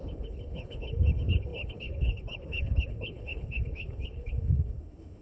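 A bird calling a fast series of short high notes, about five a second, growing louder and then stopping about four seconds in. Under it there is a low, uneven rumble that rises and falls.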